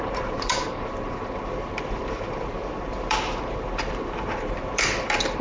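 A few sharp metallic clicks as exhaust springs are stretched with side cutters and hooked onto the titanium header pipes: one click about half a second in, another midway, and a quick cluster near the end.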